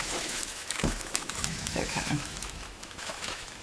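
Plastic film covering a diamond painting canvas crinkling and crackling as the large canvas is handled and turned sideways. It is busiest in the first couple of seconds, then dies down.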